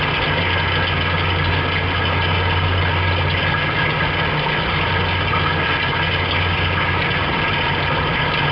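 A steady low hum with a faint hiss behind it, unchanging throughout.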